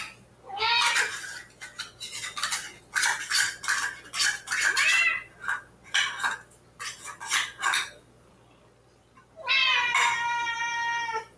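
House cats meowing over and over while waiting for wet food, with clinks of dishes mixed in, then one long drawn-out meow near the end.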